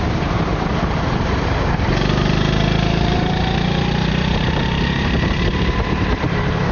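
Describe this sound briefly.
Rental go-kart engine running under the driver, its note rising and falling with the throttle and climbing in several sweeps as the kart accelerates, over a steady rushing noise.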